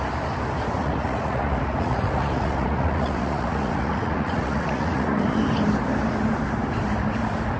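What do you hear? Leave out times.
Steady outdoor rumble of road traffic with wind on the phone microphone.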